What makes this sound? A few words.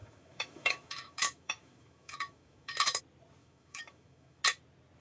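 metal parts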